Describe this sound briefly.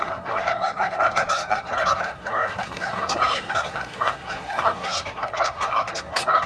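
A flock of geese honking without a break, many loud calls overlapping, as the geese squabble and fight among themselves.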